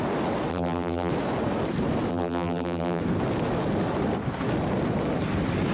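Wind rushing over the microphone of a camera carried by a skier going downhill at about 52 km/h: a steady, loud, low rumbling noise.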